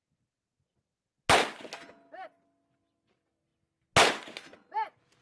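Two shots from an FK BRNO PSD pistol in 7.5 FK, about two and a half seconds apart, each trailing off in an echo. Roughly a second after each shot comes a short metallic ring from downrange, typical of a bullet striking a steel target.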